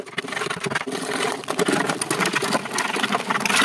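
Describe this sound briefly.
Small metal scraper chipping and scraping a dried, cracked crust of dirt off a vacuum cleaner's casing: a dense run of scratching and crumbling.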